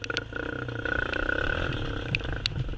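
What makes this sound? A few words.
ATV engine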